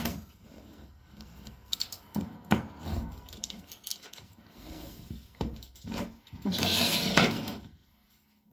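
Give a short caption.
Spline roller pressing a 5 mm spline and screen mesh into the channel of an aluminium insect-screen frame.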